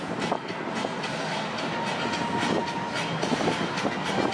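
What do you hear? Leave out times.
Jet engines of a twin-engine Airbus narrowbody airliner running as it rolls along the runway: a steady whine over a rumbling, crackling noise.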